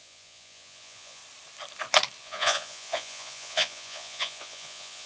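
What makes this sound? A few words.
frying food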